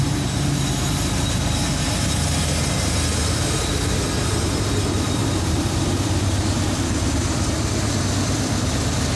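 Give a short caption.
Diesel freight locomotives passing close by at low speed, their engines running hard under heavy load on a steep grade: a steady deep rumble.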